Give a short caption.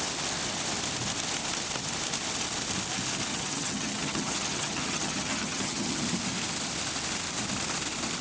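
Self-loading concrete mixer running steadily as it discharges concrete down its chute, a dense, even rattling noise with no pauses.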